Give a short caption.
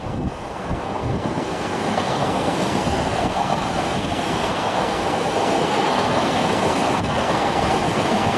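SNCF BB 27300-class electric locomotive approaching at the head of a double-deck commuter train.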